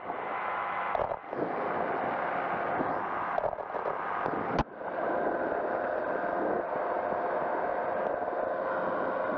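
Powered parachute's engine and propeller droning in flight, with wind buffeting the microphone. A sharp click comes a little over four and a half seconds in, after which the drone runs steady and even.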